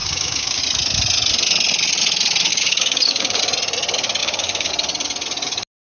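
Small live-steam garden-railway locomotive, a 16mm-scale Decauville 0-4-0, passing close with rapid hissing exhaust beats and the clatter of its coaches on the track. It is loudest one and a half to two and a half seconds in, with a brief squeak about three seconds in, and it cuts off suddenly about five and a half seconds in.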